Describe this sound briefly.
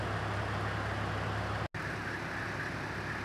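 Steady low drone of a Toyota Land Cruiser HZJ78 bush taxi's diesel engine running, with a constant hum under a wash of noise.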